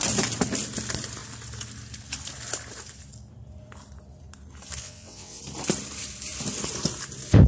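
Dry reed stalks crackling and rustling underfoot and against the body as someone pushes through a reed bed on foot. The noise stops for about a second and a half around the middle, then resumes, and there is one loud thump near the end.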